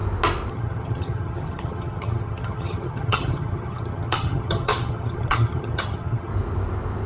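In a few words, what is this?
spoon and mortar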